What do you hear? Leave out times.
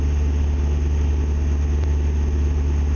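Sailboat's auxiliary engine running steadily under way, a low, even drone.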